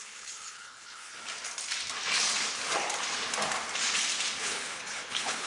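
A dog dragging and tugging a torn nylon inflatable costume, the fabric rustling and scraping, louder from about two seconds in, with stones knocking under it as it is pulled over a bed of river rocks.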